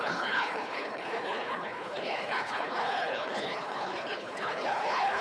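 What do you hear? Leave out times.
Crowd chatter: many adults and children talking at once in a large gymnasium, a steady hubbub of overlapping voices with no single speaker standing out.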